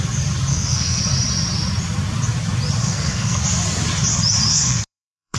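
Outdoor ambience: small birds chirping high and briefly, over a steady low rumble, with a short total dropout about four and a half seconds in.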